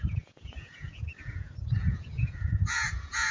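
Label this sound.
crow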